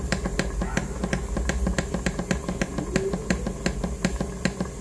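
Tefal CY505E40 multicooker's timer button being pressed over and over, a quick even run of short clicks about three or four a second, as the cooking time steps up minute by minute.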